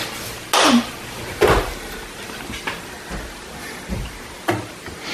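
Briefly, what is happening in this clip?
A few sharp knocks and taps in a small room.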